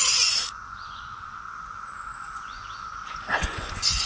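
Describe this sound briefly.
Steady drone of a Brood X periodical cicada chorus.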